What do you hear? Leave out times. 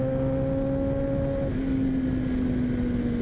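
Sportbike engine pulling away from low revs.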